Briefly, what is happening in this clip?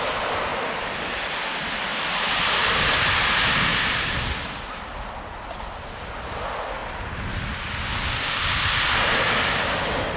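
Sea waves breaking and washing up a pebble beach.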